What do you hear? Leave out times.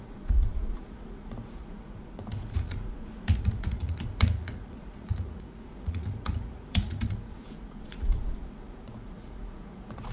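Typing on a computer keyboard: sharp key clicks in short irregular bursts with pauses between them.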